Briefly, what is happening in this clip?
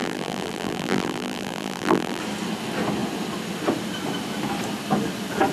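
LMS Stanier Class 5 4-6-0 steam locomotive moving slowly.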